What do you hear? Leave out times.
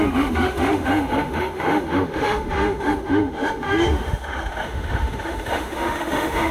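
OS GT33 single-cylinder two-stroke petrol engine and propeller of a radio-controlled Extra 330 aerobatic model plane in flight.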